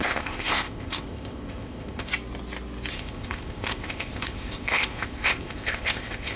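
Scattered crisp rustles and short clicks of paper seasoning packets being handled and opened over the soup pot.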